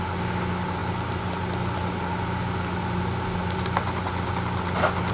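Steady low mechanical hum of a running motor, even throughout, with a few faint clicks of plastic toy track being handled.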